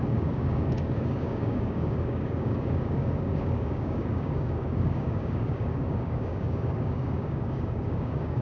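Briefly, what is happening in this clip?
Steady low road noise of a car cruising on a motorway: tyre and engine rumble heard from inside the cabin, with no change in pace.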